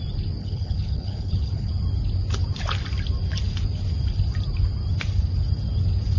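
Water trickling and splashing over a steady low rumble, with scattered small clicks and splashes from about two seconds in.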